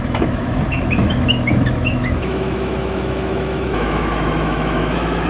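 Backhoe loader's diesel engine running steadily, with a few bird chirps in the first couple of seconds. The engine sound changes abruptly twice, getting a louder low hum near the end.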